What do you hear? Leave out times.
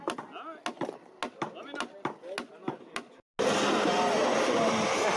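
A wooden mallet repeatedly striking wooden pegs, driving them into the mortise-and-tenon joints of a hand-hewn timber frame, as a fast run of sharp knocks.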